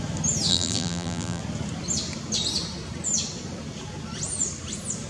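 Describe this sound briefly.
A bird calling in a rapid series of short, high, down-slurred chirps, over steady low outdoor background noise.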